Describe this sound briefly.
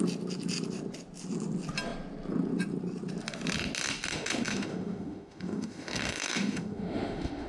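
Fillet knife cutting and scraping along a striped perch on a granite countertop.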